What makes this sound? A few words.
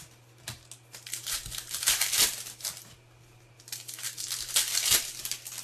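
plastic wrapper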